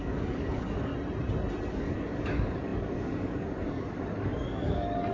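New York City subway car running, a steady rumble of wheels on track heard from inside the car, with two sharp clicks about three seconds apart.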